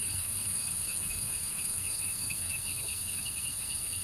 茅埔坑, Taomi Ln., Puli Township - Insects called
Frogs chirping, Small road at night, Insects called
Nantou County, Puli Township, 桃米巷11-3號, 10 August 2015, ~20:00